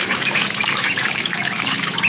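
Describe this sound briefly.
A group of ducklings peeping continuously, with light splashing as they swim and dabble in shallow water.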